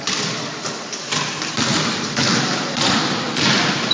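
A basketball bouncing on a hardwood gym floor as it is dribbled, about one bounce every half second or so. Each bounce echoes in the hall.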